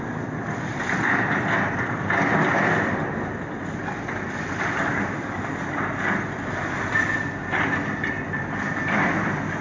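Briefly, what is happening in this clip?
Caterpillar tracked excavator's diesel engine running while its grapple picks through broken concrete, with repeated crunches, knocks and scraping of concrete and metal throughout.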